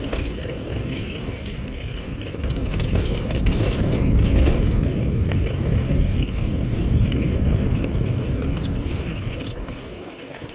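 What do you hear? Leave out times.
Wind rumbling on a helmet-mounted camera's microphone as a mountain bike rolls down a rocky dirt trail, with tyres crunching over gravel and sharp clicks and rattles from the bike over rocks.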